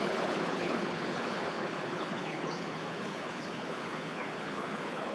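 Steady outdoor ambient noise with a few faint, short high chirps.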